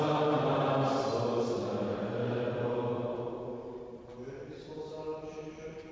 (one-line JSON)
{"title": "Maria Angelica church of Capuchine Monastery", "date": "2008-06-07 18:22:00", "description": "Mass at the Capuchine Monastery at Nový Svět, celebration of Saint Kyril and Methodeus, Czech Patrons.", "latitude": "50.09", "longitude": "14.39", "altitude": "266", "timezone": "Europe/Prague"}